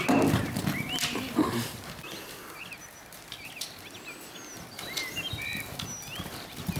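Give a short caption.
Horse cantering on a sand arena surface, its hoofbeats thudding in a steady run.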